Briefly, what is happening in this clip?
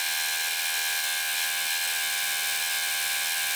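Milling machine spindle running with a steady whine while a twist drill bores the hole for an M10 tap into a metal receiver.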